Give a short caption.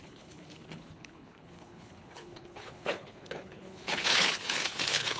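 Plastic trash bags crinkling and rustling as gloved hands dig through them.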